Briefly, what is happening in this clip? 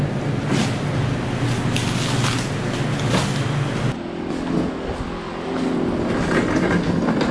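Produce being moved on a hand truck across a concrete floor: rattling, knocks and rustling of handling.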